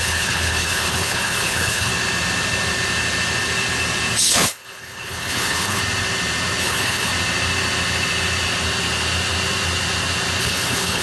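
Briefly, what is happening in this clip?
Okuma Multus mill-turn machine milling a pocket in a round metal workpiece under coolant: a steady machining noise with a high, even whine.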